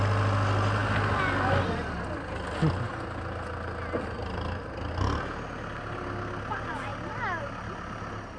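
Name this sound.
tractor engine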